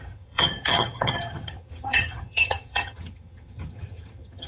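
A metal utensil clinking and scraping against glass bowls as salad is scraped from one bowl into another and stirred. About five sharp, ringing clinks come in the first three seconds, then softer stirring.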